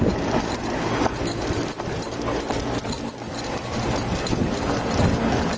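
Jogging footfalls of a runner and two leashed dogs on pavement, under a steady noisy rumble from wind and movement on the handheld camera.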